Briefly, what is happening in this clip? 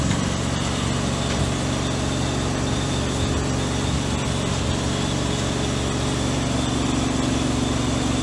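Steady low hum of an idling engine on the road-marking truck.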